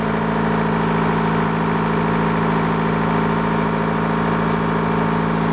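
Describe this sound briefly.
Detroit Diesel two-stroke engine powering a circular sawmill, just started and running steadily as it spins up the saw blade.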